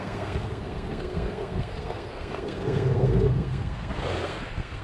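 Strong wind buffeting the microphone over choppy sea water sloshing against a small boat's hull, with heavier buffeting about three seconds in.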